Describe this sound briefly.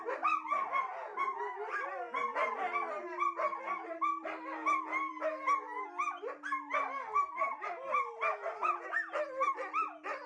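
Young wolfdogs and a husky howling together.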